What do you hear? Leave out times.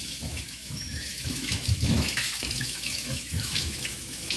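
Kitchen sink tap running steadily, the water splashing over a child's hands as she washes them and into the sink.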